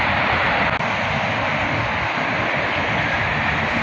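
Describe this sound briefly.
Steady outdoor background noise.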